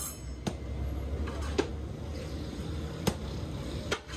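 Steady low rumble with a few sharp knocks at irregular intervals, four in all.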